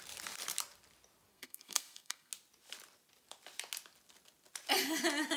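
Crinkling of a foil-lined potato chip bag as a hand reaches in, then scattered small crackles and crunches. A voice sounds near the end.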